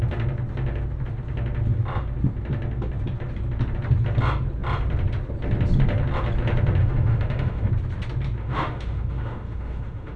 in a train near Hanau, Deutschland - drones and rattling things
in an ICE train from Berlin to Frankfurt, multiple things rattling and vibrating, engine drones. (Olympus LS5, EM172 binaurals)
21 January, 16:00